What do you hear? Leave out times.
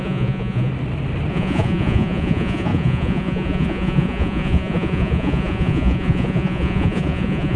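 Motorcycle engine accelerating.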